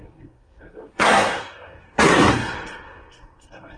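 Two pistol shots about a second apart, each loud and sharp with an echo that fades over about a second.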